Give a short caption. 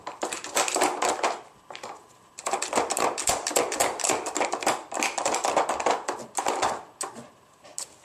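A dog pawing and nosing at a hard plastic treat-puzzle toy.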